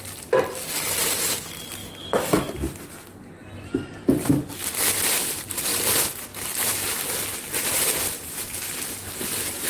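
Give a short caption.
Plastic wrapping and a cardboard box rustling and crinkling as a stainless steel casserole is unpacked.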